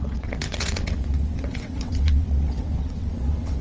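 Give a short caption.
Close-miked eating noises at a table.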